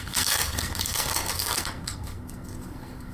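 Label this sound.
card pack wrapper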